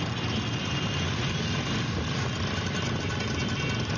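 Engines of many motorcycles running together as a large group rides slowly, heard from among the pack as a steady, continuous rumble.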